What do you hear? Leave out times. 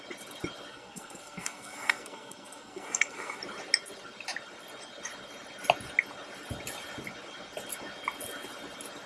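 Close-miked eating of chocolate raspberry mousse cake: soft wet mouth smacks and squishes of chewing, with scattered light clicks and scrapes of a plastic fork at irregular moments.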